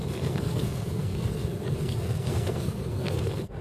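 Strong wind buffeting the microphone, a steady low rumble that dips briefly near the end.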